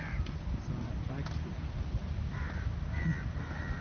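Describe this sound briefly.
Outdoor ambience.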